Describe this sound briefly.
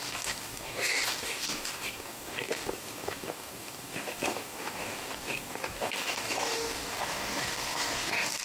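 Close-miked eating: bites into a cheeseburger and wet chewing with lip smacks, heard as many short irregular clicks and smacks.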